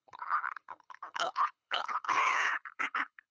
Sound effects > Human sounds and actions
Throat Slit
I recorded this thing with my phone's microphone.
gore, death